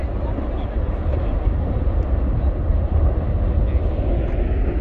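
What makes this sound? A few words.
wind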